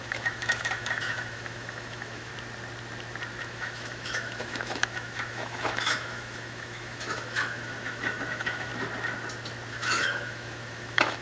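Baby rabbit drinking from the metal spout of a cage water bottle: small, irregular metallic clicks and licking as its mouth works the steel sipper tube, mixed with soft rustling of the kits shifting in the bedding. A faint steady hum runs underneath.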